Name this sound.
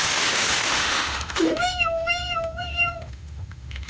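paper crinkling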